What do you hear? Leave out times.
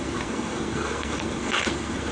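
Wooden colored pencils clicking against one another and the cardboard box as they are picked through, a few light scattered clicks.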